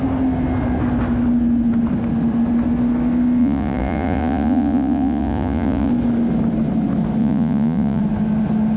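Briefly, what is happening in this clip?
Onboard sound of a minitwin race motorcycle's twin-cylinder engine at high revs on track, mixed with wind rush. The engine note holds fairly steady and sags a little through the corners.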